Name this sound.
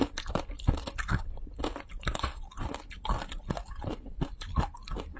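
chewing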